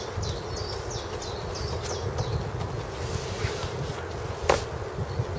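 High chirps from a small bird, repeating about two to three times a second for the first half, over a steady low outdoor rumble. A single sharp knock comes near the end.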